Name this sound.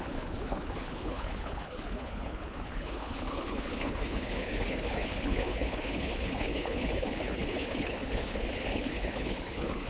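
running water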